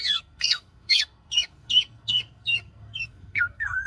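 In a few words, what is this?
oriole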